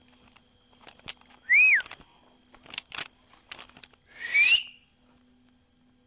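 Two short whistles, the first rising and falling, the second a rising note about four and a half seconds in, with scattered light cracks and snaps from footsteps moving through brush.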